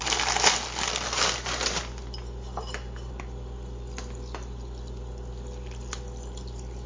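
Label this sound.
kitchen knife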